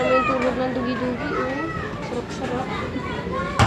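Indistinct voices, with no clear words, mostly in the first half. A single sharp click comes just before the end.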